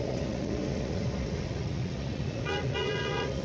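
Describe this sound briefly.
Slow, congested city traffic: a steady low rumble of vehicle engines.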